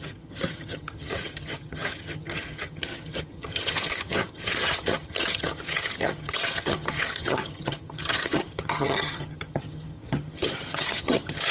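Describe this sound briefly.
Hands kneading and squeezing slime, with dense crackling and popping.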